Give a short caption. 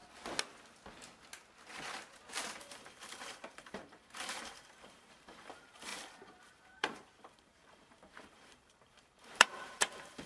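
Dry palm-leaf thatch and a wooden pole roof frame being worked.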